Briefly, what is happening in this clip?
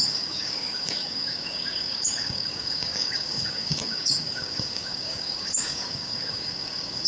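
Crickets keep up one steady high trill, with short bird calls and chirps scattered through it.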